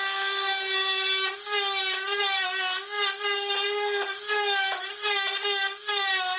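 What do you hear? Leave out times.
Cordless Dremel Stylus rotary tool with a drill bit running at high speed. It makes a steady whine that wavers as the bit cuts away the Robart hinge down to its metal pin.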